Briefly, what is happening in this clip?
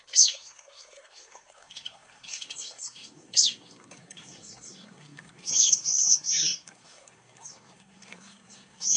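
Female bar-winged prinia (ciblek) calling to draw males.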